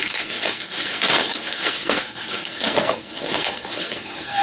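Plastic bubble-wrap packaging crinkling and rustling in irregular short bursts as it is pulled at by hand; the wrapping is very tight.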